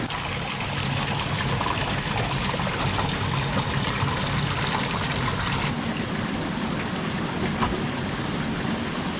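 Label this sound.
rain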